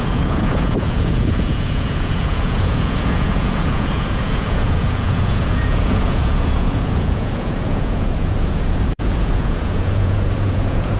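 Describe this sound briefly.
Road and traffic noise from driving through city streets.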